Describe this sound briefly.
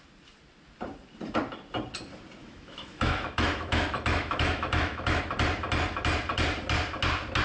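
Hammer striking metal, knocking apart two seized power-steering shafts after the outer one has been heated to expand it. A few scattered blows come first.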